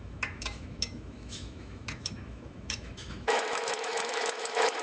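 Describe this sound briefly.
Hand wrenches clicking and tapping on the half-inch oil-line fitting of a Harley-Davidson Shovelhead rocker box as it is held and loosened.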